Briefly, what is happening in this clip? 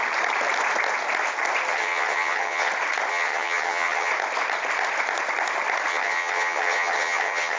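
Audience applauding.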